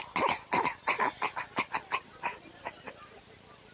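A handheld microphone being checked with a rapid run of short, sharp pops into it, about five a second at first, then slowing and fading out after about three seconds.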